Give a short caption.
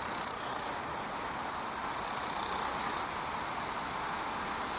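City street traffic: a steady hum of cars on a wet road.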